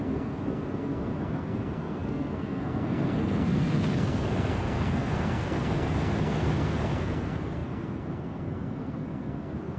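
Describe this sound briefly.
Tohoku Shinkansen trains, among them an E5-series Hayabusa set, passing through a station at about 290 km/h without stopping: a loud, steady rush of air and wheel-on-rail noise.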